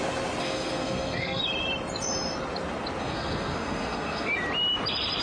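Small birds chirping in short, scattered calls over a steady outdoor hiss, the loudest chirps a little before the end.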